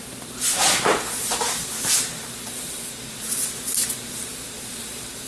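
A few soft rustles and light taps from a person handling her hair and shifting in her seat, about a half, one and a half and three and a half seconds in, over a faint steady low room hum.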